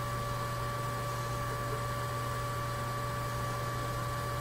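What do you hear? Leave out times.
Steady low electrical hum with an even hiss and a couple of thin, steady whining tones above it, unchanging throughout: the background noise of the recording setup, with no other sound.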